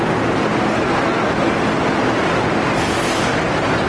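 Tennessee Tornado, an Arrow Dynamics steel roller coaster: its loaded train rolling past on the steel track, a steady, loud, continuous rolling noise from its wheels.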